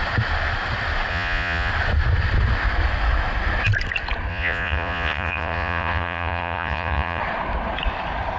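Creek water running steadily, with an irregular low rumble and a sharp click about three and a half seconds in, followed by a few small ticks.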